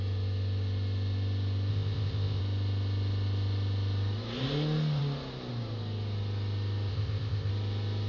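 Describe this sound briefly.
Ford Transit diesel engine running at steady raised revs, held up to bring the exhaust up to temperature while a newly fitted exhaust gas temperature sensor is checked.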